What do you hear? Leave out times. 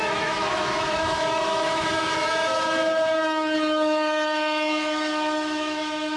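Tow trucks passing in a convoy, sounding their horns.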